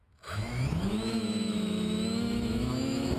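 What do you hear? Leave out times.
Quadcopter's electric motors and propellers, recorded onboard.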